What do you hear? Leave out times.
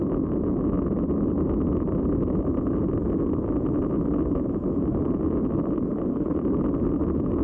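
Wind rushing over the microphone of a camera on a racing bicycle descending at speed: a steady, unbroken rushing noise, heaviest in the low end.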